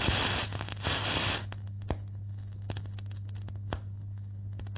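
Static hiss for about the first second and a half, then a steady low electrical hum with a few sharp crackling pops.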